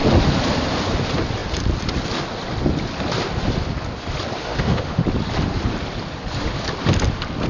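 Waves and water splashing around an open canoe being paddled hard through surf, with irregular sharp splashes over heavy wind noise on the microphone.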